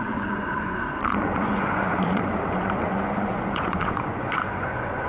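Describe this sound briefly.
Mountain bike with a handlebar-mounted action camera rolling over the road.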